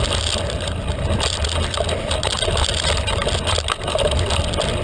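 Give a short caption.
Felt carbon 29er mountain bike ridden at speed on a dirt trail: continuous tyre and drivetrain noise with many small rattles, clicks and knocks from the bumps, over a low rumble.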